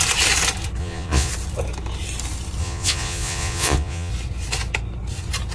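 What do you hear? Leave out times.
Steady low rumble of a car cabin.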